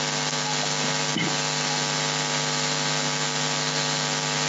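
Steady electrical hum in the recording during a pause in the talk, with one brief knock about one and a half seconds in.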